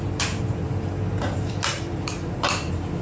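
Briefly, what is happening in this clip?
Metal spatula edges tapping and scraping on the frozen steel plate of a rolled ice cream pan as a thin layer of ice cream is cut into strips: about ten sharp, irregular clicks over a steady low hum.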